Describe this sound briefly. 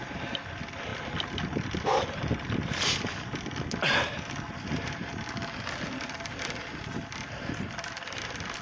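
A bicycle rolling fast over cracked, patched asphalt, with steady tyre and wind noise and a dozen or so sharp, irregular knocks and rattles as it jolts over the cracks.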